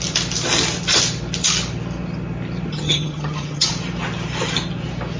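Close eating sounds: wet mouth smacks and a few sharp clicks while chewing seafood, over a steady low hum.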